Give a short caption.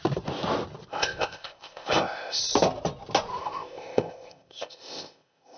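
Camp cooking gear being got out and handled: a scattered string of knocks, clicks and clatters with a few brief rustles.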